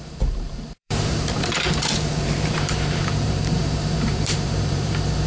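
Plastic clicks and knocks as the Rubik's Cube is handled in and out of a LEGO robot, a cluster of clicks followed by one sharp click, over a steady low hum. The sound cuts out briefly about a second in.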